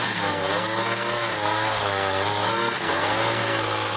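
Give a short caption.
Petrol chainsaw running continuously, its engine pitch rising and falling in small waves as it works.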